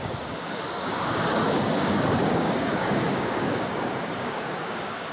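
Sea surf washing on the shore, one swell of noise rising about half a second in and fading away over the next few seconds.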